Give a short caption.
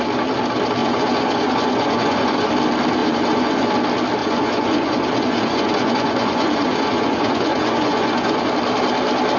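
WEN 4225 drill press running at about 300 RPM while a 5/8 inch high-speed steel bit cuts into hot-rolled steel, chattering steadily as it bites.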